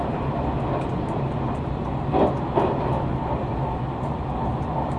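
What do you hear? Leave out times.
Train running at speed, heard from inside the carriage as a steady rumble of wheels and rushing air.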